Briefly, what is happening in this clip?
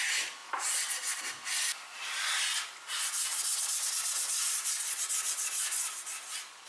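Brush strokes on wood: a dry, scratchy rubbing as water-based stain is brushed onto the chair's frame and plywood seat.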